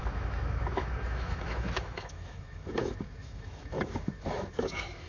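Scattered small clicks, knocks and rattles of hands fitting a 12-volt socket into a wooden cabinet panel and reaching into the cabinet behind it to fit its lock nut. A low steady hum underneath drops away about one and a half seconds in.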